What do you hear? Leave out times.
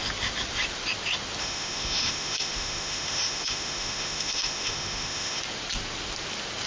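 Kitchen knife skimming the rib bones off a largemouth bass fillet.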